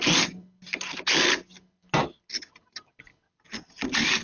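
Cordless impact driver backing out the Torx screws of a chainsaw's muffler cover in several short runs, with a steady motor hum through the first couple of seconds.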